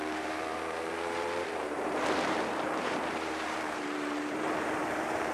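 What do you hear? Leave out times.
Kawasaki Ninja 250's parallel-twin engine revving through corners on track, its pitch climbing under throttle and dropping on shifts and braking several times. Wind rushes over the microphone.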